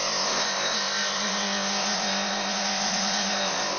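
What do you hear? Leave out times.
Large two-stroke gas chainsaw idling and being blipped several times, its engine rising and falling.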